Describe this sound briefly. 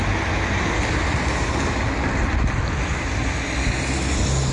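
A pair of GE ET44AH diesel locomotives running light, their V12 engines making a steady low rumble, with wind buffeting the microphone.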